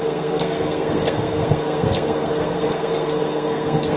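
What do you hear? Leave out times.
Close eating sounds of a person eating rice and chicken with her fingers: soft squishes of the food being mixed and chewed, with scattered small clicks against the plate, over a steady low hum.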